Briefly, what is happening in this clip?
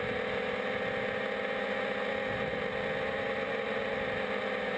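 Quadcopter's electric motors and propellers whining steadily in flight, recorded from a camera mounted on the craft itself. The pitch wavers a little as the throttle changes.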